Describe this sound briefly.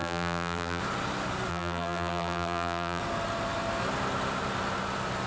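Grimme Varitron 470 self-propelled potato harvester running steadily while lifting potatoes, its engine hum mixed with the noise of its digging and elevating machinery.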